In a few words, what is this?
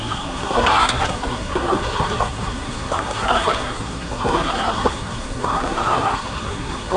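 wading water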